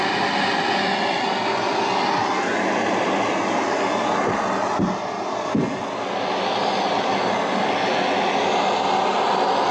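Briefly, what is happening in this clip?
Handheld gas torch burning with a steady hiss as its flame chars the pine stair steps.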